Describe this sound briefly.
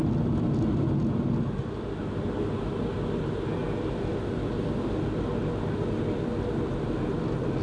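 Car road and engine noise heard from inside the cabin while driving.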